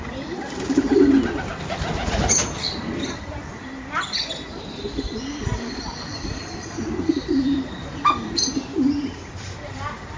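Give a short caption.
Pigeons cooing over and over in short, low calls, with a few brief higher chirps mixed in.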